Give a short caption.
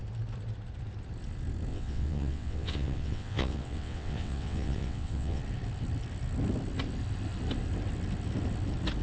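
Steady low rumble of wind and riding noise on a bicycle-mounted GoPro, with scattered clicks and rattles.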